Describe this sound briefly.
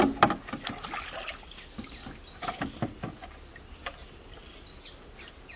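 Hollow green bamboo poles knocking against each other as they are shifted into place.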